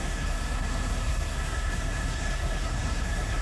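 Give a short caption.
Steady helicopter cabin noise: a low engine and rotor rumble with a few steady whining tones over a constant hiss.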